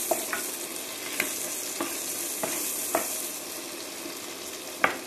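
Chopped onion sizzling gently in oil in an enamel pot, being sautéed soft while a wooden spoon stirs it, with a few light knocks of the spoon against the pot.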